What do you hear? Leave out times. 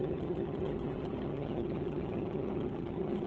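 Goggomobil's air-cooled two-stroke twin engine running at a steady cruise, heard from inside the small car's cabin together with road noise.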